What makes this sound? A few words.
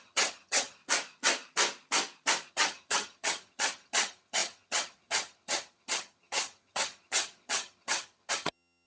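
cat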